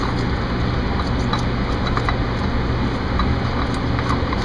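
A steady low hum and hiss, with faint scattered clicks and rubs from gloved hands screwing a new oil filter on by hand.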